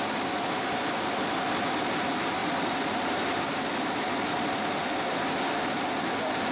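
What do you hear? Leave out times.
Helicopter cabin noise in level flight: the engine and rotor make a steady drone under a rushing hiss, with a faint steady whine, all unchanging.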